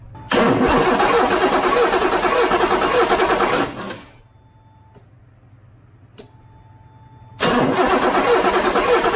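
Starter cranking the 1984 BMW 733i's 3.2-litre inline six in two bursts of about three and a half seconds with a short pause between, the engine turning over evenly without firing. It will not start for lack of spark: the coil gives only one weak spark. A single click sounds in the pause.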